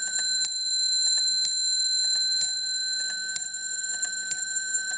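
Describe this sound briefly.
Restored Brocot French clock movement striking the hour.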